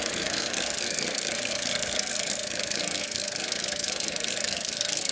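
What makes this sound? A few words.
outboard motor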